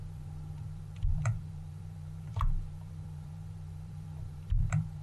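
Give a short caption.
Computer mouse clicking in four short bursts, two of them quick double clicks, over a faint steady low hum.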